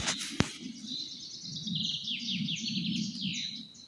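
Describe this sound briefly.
Songbirds singing faintly.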